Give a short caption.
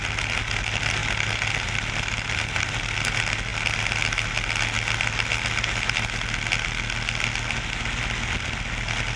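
Onboard sound of a racing kart's single-cylinder four-stroke Briggs & Stratton Animal engine running hard at race speed. It is loud and steady, with its pitch dipping and rising slightly a few times.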